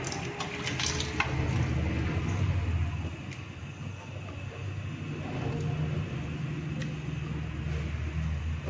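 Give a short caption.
Water sloshing and dripping in a steel pot as boiled chicken feet are lifted and moved with chopsticks.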